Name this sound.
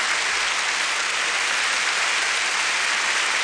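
crowd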